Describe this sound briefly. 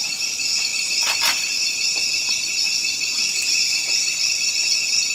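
Rainforest insect chorus trilling steadily: a shrill, pulsing high band over a steadier, lower whine. A few faint short calls sit underneath, and there is a single sharp click late on.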